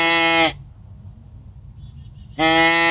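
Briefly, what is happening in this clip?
Hand-blown adjustable deer call set to a fawn distress bleat.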